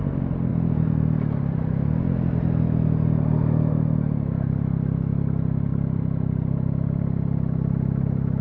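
Yamaha MT-09's three-cylinder engine running at low revs while the bike rolls slowly in town traffic. The note is steady and settles slightly lower about four and a half seconds in.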